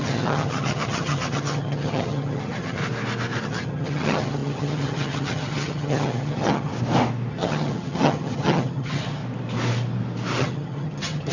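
Dry, rustling scrape of gloved hands rubbing and tossing panko breadcrumbs in a metal sheet pan, with handfuls lifted and dropped. Near the end, a trigger spray bottle spritzes in quick pumps, about four or five a second, over a steady low hum.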